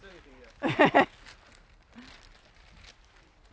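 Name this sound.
newspaper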